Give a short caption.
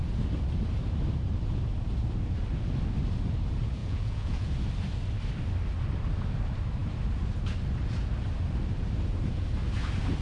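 A car driving along a rough country lane: wind buffeting the microphone over steady tyre and road noise, a continuous low rumble with a few brief hissing swells.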